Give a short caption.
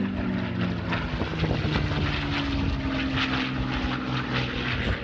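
Supermarine Spitfire flying past overhead.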